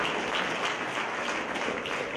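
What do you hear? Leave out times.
Audience applauding, many hands clapping together.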